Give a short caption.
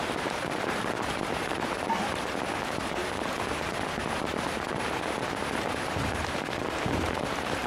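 Heavy rain falling on the surface of flooded creek water: a dense, steady patter of drops.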